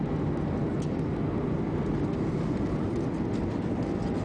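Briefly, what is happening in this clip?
Steady cabin noise of an Airbus jet airliner on approach: engine noise and rushing airflow heard from a seat by the wing, with a faint steady hum running through it.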